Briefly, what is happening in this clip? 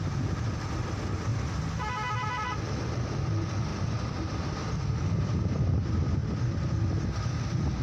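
Steady running noise of a road vehicle on the move.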